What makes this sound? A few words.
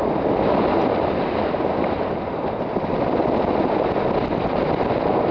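motorcycle wind noise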